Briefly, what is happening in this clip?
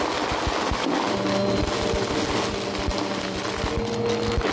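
Bissell Power Force Helix upright vacuum running over carpet and sucking up piles of small hard debris: plastic bottle caps, sequins, beads and toy bits rattle and crunch through the machine as a steady stream of clicks over the motor's hum.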